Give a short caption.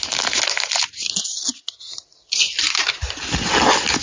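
Small plastic zip bags crinkling and rustling as they are handled, in irregular stop-start bursts along with handling of a fabric shoulder bag.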